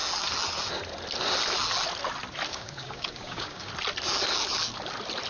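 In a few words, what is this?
water lapping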